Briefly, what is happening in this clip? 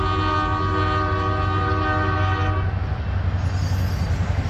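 Union Pacific freight locomotive's air horn blowing a run of long and short blasts over the low rumble of its diesel engine.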